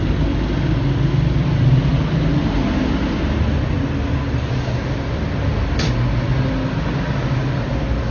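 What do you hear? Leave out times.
City street traffic.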